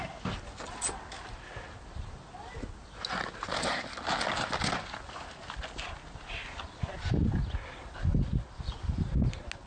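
Handling noise from a hand-held camera as its holder moves about on a lawn. Scattered rustles and clicks come first, then a sharp knock about halfway through, then three dull thumps about a second apart near the end.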